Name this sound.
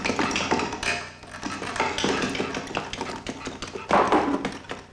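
clatter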